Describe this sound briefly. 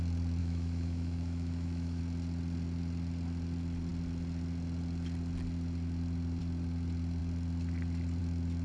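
Steady low propeller hum of a turboprop airliner in flight, heard inside the cabin from a window seat beside the engine.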